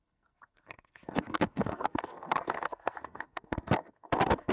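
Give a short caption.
Handling noise on a body-worn camera: clothing and hands rubbing and knocking against the microphone. A few separate clicks.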